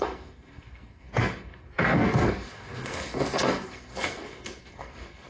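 A sheet of 3/4-inch plywood handled and laid down on a laminate floor: a sharp wooden knock about a second in, then a louder clatter and scrape, followed by lighter knocks as the board is set flat.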